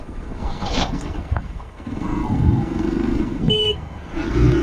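Hero Xpulse 200 single-cylinder engine running over a rough dirt trail, louder in two spells in the second half. A single short horn beep sounds about three-quarters of the way through.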